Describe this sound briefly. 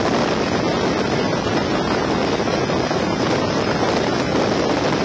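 Helicopter in flight.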